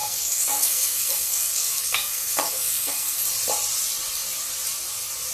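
Chopped onions sizzling in hot oil in a pressure cooker, being fried until soft, while a wooden spatula stirs them with short scrapes and knocks against the pot every second or so over a steady hiss.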